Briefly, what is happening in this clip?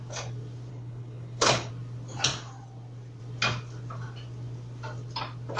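Kitchen utensils and cookware being handled at a stove: irregular clicks, taps and clinks.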